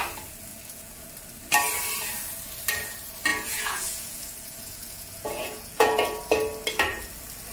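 Metal spatula scraping and tossing beancurd skin and vegetables around a wok, over a low sizzle. The strokes have a slight metallic ring; they come a second or so apart at first and quicker near the end.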